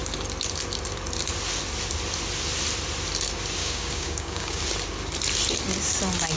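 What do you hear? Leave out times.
Thin clear plastic candy-bar wrapper crinkling and tearing as a Kinder Bueno's inner packaging is unwrapped by hand, in scattered soft crackles.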